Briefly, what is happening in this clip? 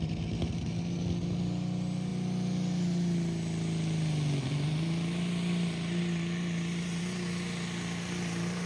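Diesel semi-truck engine at full load pulling a weight-transfer sled, loud and continuous.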